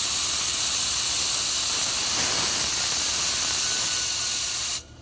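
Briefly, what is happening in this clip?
Propane venting from a 40 lb cylinder that is nearly full during filling, with a loud hiss.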